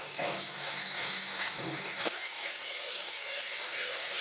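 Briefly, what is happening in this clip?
Ground spice paste and tomato sizzling steadily in hot oil in a steel kadai while being stirred with a metal spatula, the masala being fried down.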